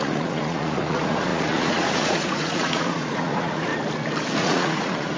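Small lake waves lapping at a sandy shore, an even wash of water noise with a faint low steady hum underneath.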